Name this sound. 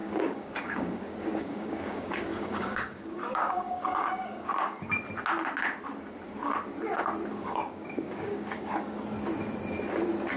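clay crunching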